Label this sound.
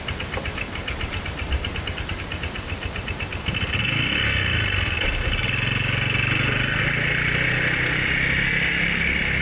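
ATV engine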